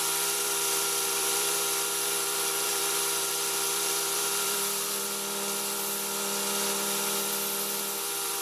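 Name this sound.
power tool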